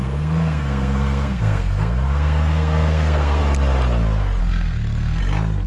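A four-wheel drive's engine revving up and easing off about three times as it crawls over a rough dirt track.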